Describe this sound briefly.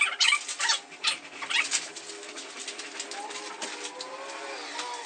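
Stiff paper movie posters rustling and crackling in quick bursts as they are handled and flipped through, over a faint steady hum.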